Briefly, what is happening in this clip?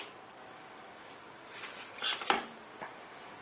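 Close handling noise.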